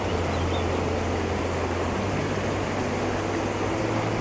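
A river rushing steadily.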